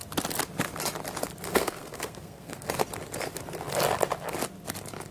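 Plastic food wrappers crinkling and rustling as they are handled and unwrapped, a dense run of quick crackles.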